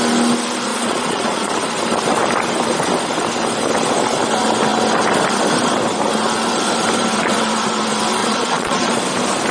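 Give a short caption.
Go-kart's small engine running through a lap, heard from on board, its note steady with the loudness swelling and easing. Several brief rushes of noise cut across it.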